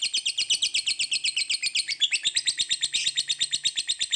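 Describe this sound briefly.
Lovebird giving a long 'ngekek' trill.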